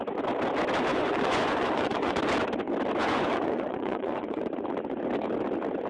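Heavy wind buffeting on the phone's microphone, jumping suddenly to a loud, ragged rumble about a third of half a second in and holding there.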